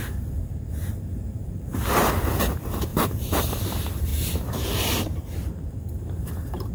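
Rustling and scraping of a heavy insulated snowsuit as an ice angler crouches and shifts on the ice, in short irregular bursts over a low steady rumble.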